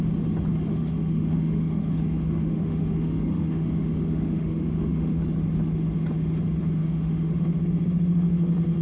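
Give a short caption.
Boeing 737-800 jet engines at takeoff thrust, heard from inside the passenger cabin during the takeoff and initial climb.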